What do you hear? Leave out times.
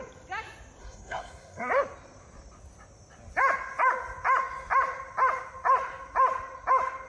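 Dog barking.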